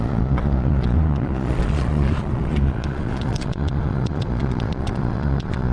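Low, steady engine rumble of a workboat passing close by on the water, with scattered sharp clicks in the second half.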